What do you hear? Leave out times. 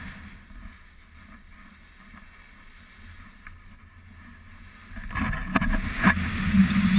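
Wind rushing over an action camera's microphone during a ski descent, with the hiss of skis running on snow.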